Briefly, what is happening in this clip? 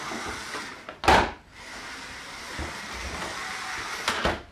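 Carrera GO slot cars running round the plastic track, their small electric motors making a steady noisy whirr.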